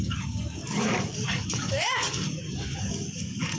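Dogs vocalizing in rough play, with short whines and yips and one loud rising-then-falling whine about two seconds in, over a steady low rumble.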